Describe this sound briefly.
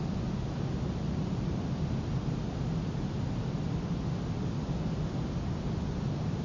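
Steady pink noise: an even, unbroken rush weighted toward the deep end, with no changes.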